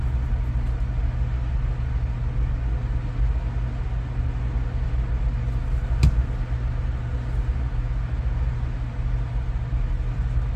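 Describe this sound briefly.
A steady low hum.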